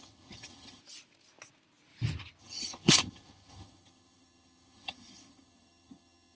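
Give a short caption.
Handling noise of a handheld phone: faint rustling of a jacket sleeve against it.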